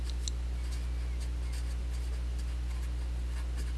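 Sharpie felt-tip marker writing on paper, faint strokes over a steady low hum.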